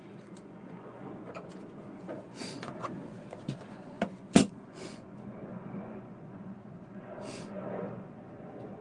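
Scattered light clicks and knocks of handling and tool contact around an engine block, the loudest a sharp knock about four and a half seconds in, over a low steady hum.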